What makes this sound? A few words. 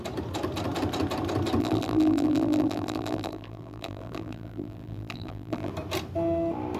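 sewing machine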